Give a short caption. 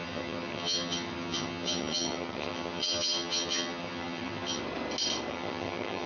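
Light, sharp clicks and taps, about a dozen in irregular clusters, as a small hand tool knocks against the metal transmission housing while grease is worked onto the gearbox shaft. A steady low hum runs underneath.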